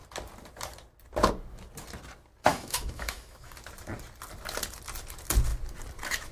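Cardboard Topps Museum Collection mini boxes handled and set down on a table, with several knocks, and clear plastic wrapping crinkling as one box is opened.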